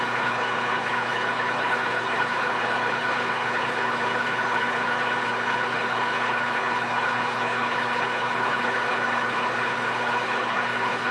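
PM1660 engine lathe running steadily at about 600 RPM while a half-inch cobalt drill is fed by the tailstock into a 6061 aluminium bar. A steady mechanical hum with several held tones, even in level throughout.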